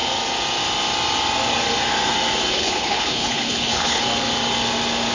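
Steady machinery hum with a constant mid-pitched tone over a lower drone and even background noise.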